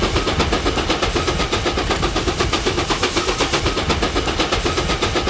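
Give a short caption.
Steam locomotive under way.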